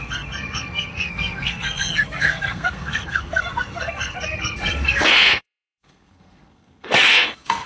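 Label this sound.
bird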